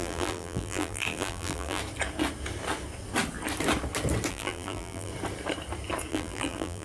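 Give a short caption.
Close-miked chewing and biting of rice and fatty pork curry eaten by hand.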